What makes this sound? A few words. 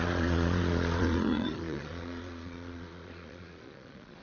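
vehicle engine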